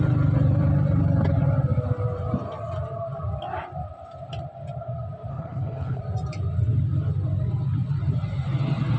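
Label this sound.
traffic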